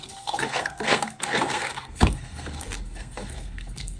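Metal spoon stirring a watery seasoning-and-vinegar marinade in a large stainless-steel bowl, with light scrapes and clinks against the bowl. About two seconds in there is a dull thump, followed by a low steady rumble.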